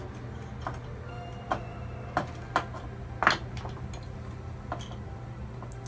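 Irregular small clicks and taps of hands handling electrical wires and metal switch boxes, the sharpest about three seconds in, over a steady low hum.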